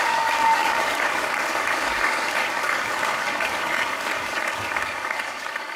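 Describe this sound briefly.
Theatre audience applauding.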